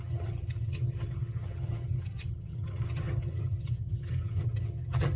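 A silicone spatula folding thick chocolate batter in a stainless steel bowl: soft scrapes and short knocks against the bowl, the sharpest a little after five seconds in, over a steady low hum.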